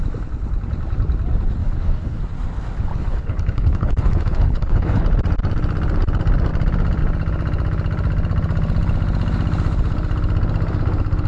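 Outboard motor of a small outrigger fishing boat running steadily under way, with water rushing and splashing along the hull and outrigger float in a choppy sea.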